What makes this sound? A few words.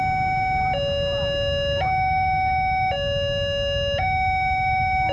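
level crossing alarm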